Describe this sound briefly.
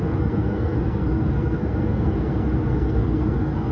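Steady cabin noise of an Airbus A220-300 on final approach, heard from a window seat over the wing: the Pratt & Whitney PW1500G geared turbofan running and air rushing past the fuselage, with a constant low hum.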